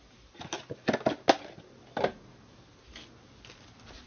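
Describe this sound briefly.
Plastic trading-card pack wrappers being torn open and crinkled by hand.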